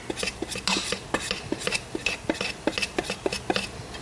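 A utensil scraping and tapping against the inside of a tin of polyester tint paste, in quick irregular clicks and scrapes, several a second, to get the last of the nearly empty paste out.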